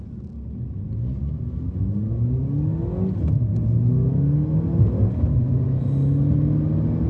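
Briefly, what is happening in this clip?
Car engine and road noise heard from inside the cabin, running steadily at cruising speed.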